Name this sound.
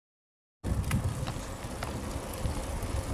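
bicycle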